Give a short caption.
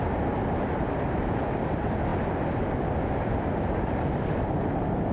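Steady driving noise from a vehicle cruising on a paved highway, picked up by an action camera mounted low on the outside: an even rush of wind and tyre rumble with no distinct engine note, unchanging throughout.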